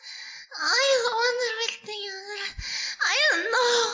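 A man moaning words in a high-pitched, drawn-out voice. There are two long moans whose pitch swoops up and down.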